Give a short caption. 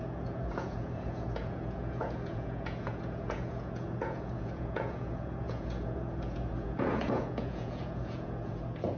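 Wooden spatula scraping and knocking against the inside of a food processor bowl as a minced mushroom mixture is scraped out into a mixing bowl.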